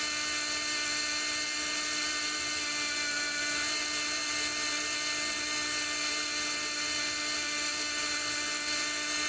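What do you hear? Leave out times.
Pneumatic pilot-ladder winch on a ship's deck running steadily as it heaves the ladder up, a constant mechanical whine with several steady tones. The air pressure is too weak for the winch to lift the ladder unaided.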